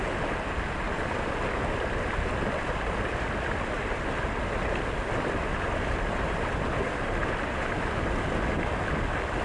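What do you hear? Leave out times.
Water rushing and splashing along the hull of a sailboat under way, with wind buffeting the microphone.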